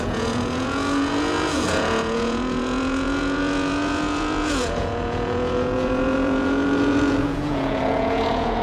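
2022 Ford F-150 Raptor's 3.5-litre twin-turbo EcoBoost V6 with its active 'trombone' exhaust in Baja mode, accelerating hard under manual shifting. The pitch climbs through the gears, drops at two upshifts about one and a half and four and a half seconds in, climbs again, then falls away as the throttle eases near the end. Loud throughout.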